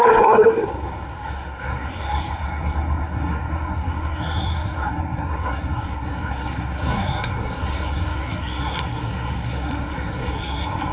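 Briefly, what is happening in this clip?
Dog barking.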